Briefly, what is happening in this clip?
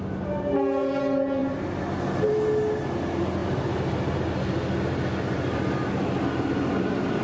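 V/Line N class diesel locomotive running past with engine and wheel noise.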